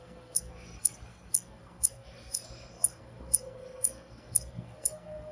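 Steady, evenly spaced ticking, about two sharp high ticks a second, like a clock. Beneath it a faint held tone rises slightly in pitch in the second half.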